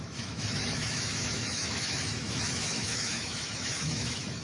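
Tropical cyclone wind and heavy rain: a steady rush of wind-driven rain through trees that swells in gusts, with wind buffeting the microphone.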